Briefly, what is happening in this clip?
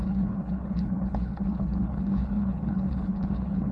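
Steady, loud road noise from a bicycle-mounted camera on a highway climb: wind rumbling on the microphone, with motor traffic on the road.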